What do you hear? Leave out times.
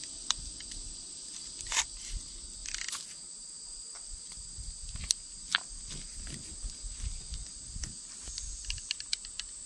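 Steady high-pitched drone of insects, with scattered light clicks and handling noises from a hot glue gun and plastic pipe fittings being worked by hand.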